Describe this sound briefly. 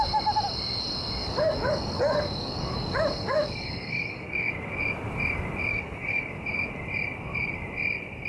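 A sequence of nature sounds.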